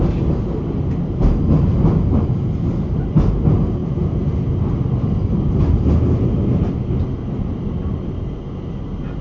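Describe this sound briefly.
Stockholm metro train heard from inside the carriage: its electric motors whine as it picks up speed.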